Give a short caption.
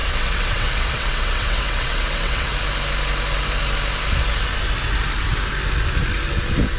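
Honda engine idling steadily, heard up close in the engine bay, with the replaced alternator charging the battery at a healthy 14.2 volts.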